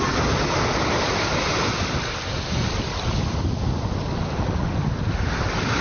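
Wind buffeting the microphone as a heavy low rumble, over a steady rush of sea water whose hiss thins briefly about halfway through and then comes back.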